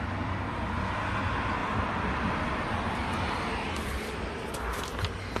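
Road traffic noise: a steady rush and low rumble of vehicles on the road, easing slightly towards the end, with a few short clicks in the second half.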